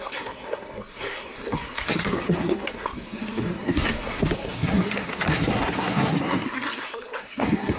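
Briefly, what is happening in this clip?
A small boat being paddled by hand: paddles dipping and pulling through the water, with irregular splashes and knocks.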